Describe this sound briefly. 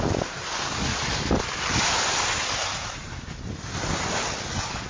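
Wind rushing over the microphone of a camera on a skier going downhill, mixed with the hiss of skis sliding on snow, swelling and fading several times.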